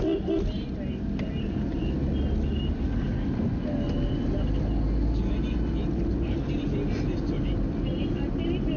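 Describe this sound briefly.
Steady engine and road rumble inside a Maruti Swift's cabin while driving, with a car radio talking underneath.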